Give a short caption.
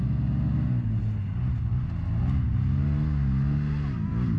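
Modded Can-Am Renegade ATV with a big-bore 1020 kit and HMF exhaust.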